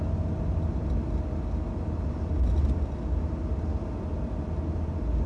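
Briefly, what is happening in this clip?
Mitsubishi Debonair classic car driving, heard from inside the cabin.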